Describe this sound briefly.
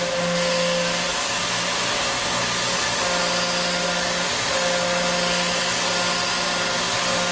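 CNC milling machine spindle driving a quarter-inch end mill through a finishing cut on a small metal part, under a steady hiss of coolant spray from a nozzle aimed at the cutter. A steady hum runs under it, with a fainter higher whine that comes and goes as the cut changes.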